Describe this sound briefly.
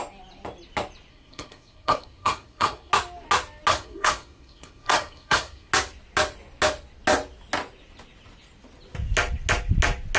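Claw hammer driving nails into wooden boards.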